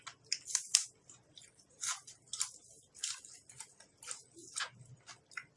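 A person chewing food with the mouth working wetly: irregular smacks and clicks of the lips and tongue, several to the second.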